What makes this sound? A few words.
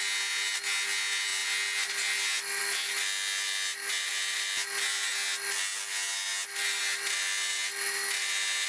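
buffing wheel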